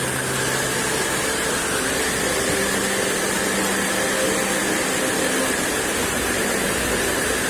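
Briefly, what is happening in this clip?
Small waterfall: water rushing and splashing over rocks, close up, a loud steady roar of white water.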